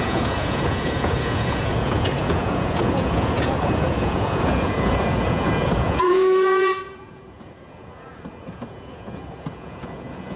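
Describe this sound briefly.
Narrow-gauge steam train on the move.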